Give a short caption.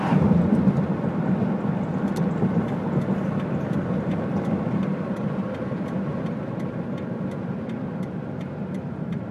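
Car driving along a road, heard from inside the cabin: a steady low engine and tyre rumble.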